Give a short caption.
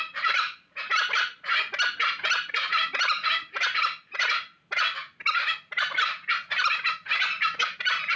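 Green junglefowl calling in a long, dense run of rapid pulsed calls.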